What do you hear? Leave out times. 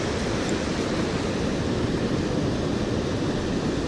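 Steady wash of surf on the beach, mixed with wind on the microphone.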